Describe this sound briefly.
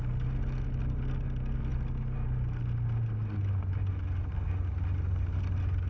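2015 Polaris RZR XP4 1000 side-by-side's 999 cc parallel-twin engine running steadily while driving a sandy trail.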